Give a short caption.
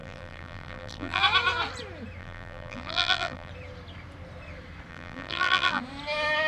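Desi goats bleating: about ten separate bleats, each rising and falling in pitch, some close together in pairs, over a steady low hum.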